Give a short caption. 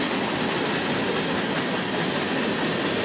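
Freight train cars (covered hoppers and centerbeam lumber flatcars) rolling past at close range: a steady, loud rumble with wheels clicking and clattering over the rail joints.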